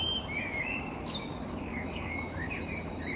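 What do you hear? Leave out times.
Small songbirds chirping and singing in short, scattered phrases over a steady low hum.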